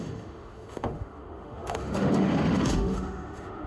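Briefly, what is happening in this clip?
Knocks and rumbling movement noise from stepping out of a van's side door onto gravel.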